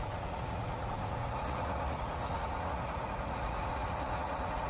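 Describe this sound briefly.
A Ford F-250 pickup's engine idles steadily.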